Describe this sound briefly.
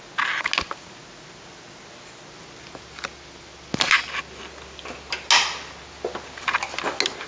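Handling noise from a handheld camera: scattered, irregular clicks and knocks with no rhythm.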